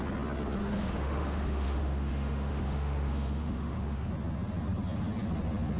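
Heavy truck's diesel engine running steadily as the FNM D11000 five-axle truck drives along, a deep low drone with rushing noise over it. The sound cuts off abruptly near the end.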